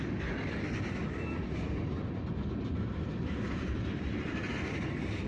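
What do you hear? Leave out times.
Empty freight train of oil tank cars rolling past, its wheels clacking steadily over the rail joints.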